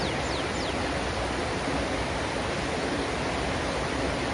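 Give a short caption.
Shallow rocky stream rushing steadily over boulders.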